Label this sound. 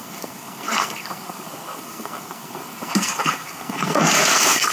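water splash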